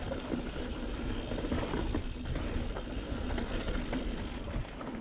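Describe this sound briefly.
A Yeti SB140 full-suspension mountain bike ridden along a trail: a steady loud rumble of tyres over dirt and rock, with rattling from the bike, dipping briefly a few times.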